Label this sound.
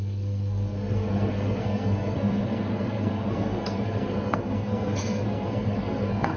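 appliance hum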